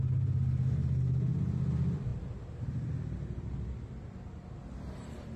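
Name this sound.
vehicle engine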